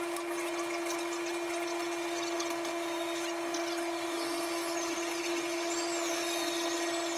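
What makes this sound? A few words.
electric motor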